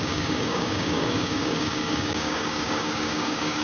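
Electric pressure washer running steadily, its fan-tip nozzle spraying water onto the fins of a tumble dryer's heat exchanger: a steady hiss of spray over the pump motor's hum.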